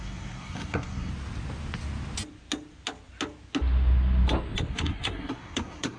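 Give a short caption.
Hand tool working on a Volkswagen air-cooled engine.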